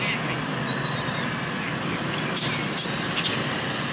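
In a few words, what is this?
monkey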